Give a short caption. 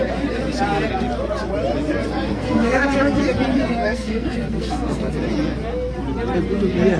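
Many people talking at once as they greet one another: overlapping conversational chatter in a large room, with a steady low hum underneath.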